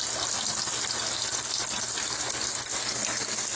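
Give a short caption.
Brastemp Ative 11 kg top-load washing machine filling with its lid open: water gushing steadily from the fill outlets around the tub rim and splashing down into the drum.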